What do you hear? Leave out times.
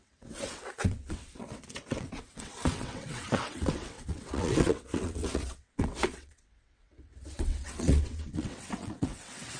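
Cardboard shoe boxes being handled: irregular rustling and scraping of cardboard sliding against cardboard.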